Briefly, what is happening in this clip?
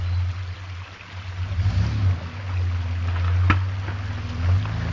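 Toyota Land Cruiser engine running low and steady while the truck crawls slowly forward over a rocky trail.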